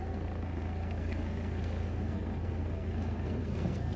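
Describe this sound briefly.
Car driving slowly in city traffic.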